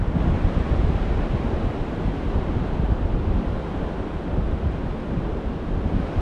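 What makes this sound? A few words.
ocean waves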